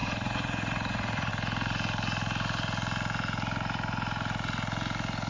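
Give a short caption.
Small engine of a walk-behind motor tiller running steadily under load as its tines churn the soil, its note shifting now and then.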